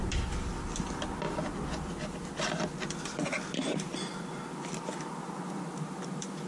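A few light clicks and scrapes of a screwdriver prying a taped-down RC receiver loose inside its plastic receiver box, mostly in the first half, over a steady faint buzzing hum.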